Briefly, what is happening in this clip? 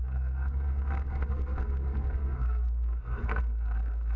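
Off-road vehicle's engine running steadily while driving along a gravel trail, its pitch rising and falling a little with speed, over tyre and wind noise.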